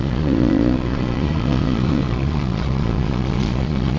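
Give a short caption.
Motorcycle engine running as the bike rides over a rough dirt track, its note rising and falling with the throttle, under loud wind rush on the helmet-mounted microphone.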